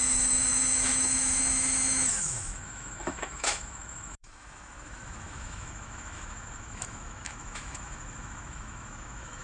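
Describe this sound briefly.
Small electric motor of a Wigo hair dryer, run with its fan removed.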